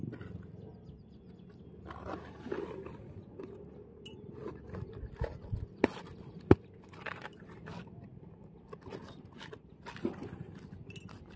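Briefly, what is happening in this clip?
Cardboard and paper packaging being handled and opened: irregular rustling, crinkling and scraping.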